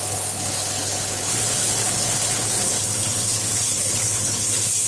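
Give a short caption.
Ram cutlets sizzling in a hot frying pan as their fat renders, with a few crackles early on.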